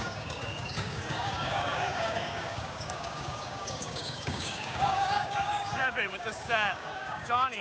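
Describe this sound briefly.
Din of volleyball play in a large, crowded sports hall.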